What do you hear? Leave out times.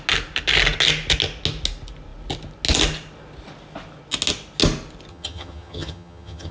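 Japanese kitchen knife cutting through the shell of steamed snow crab legs on a wooden cutting board.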